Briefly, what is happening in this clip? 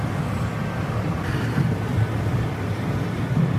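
Steady rumble of a coach's engine and tyres at highway speed, heard from on board.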